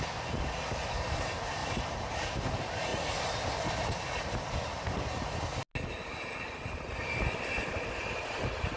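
Duronto Express passenger train running at speed: a steady rumble and rush of wheels on the rails. The sound cuts off for an instant twice, right at the start and about six seconds in.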